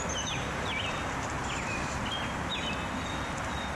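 Small birds chirping outdoors: many short, quick, falling chirps, several to a second, over a steady background hiss of outdoor air.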